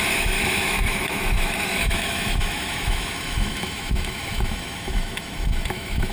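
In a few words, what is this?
footsteps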